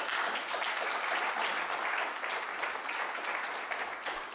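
Audience applauding: a dense, even clapping that eases slightly near the end.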